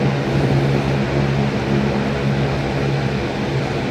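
2004 Lasko Weather Shield box fan running steadily on medium speed: an even rush of air over a steady low motor hum.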